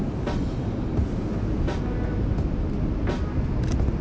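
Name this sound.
wind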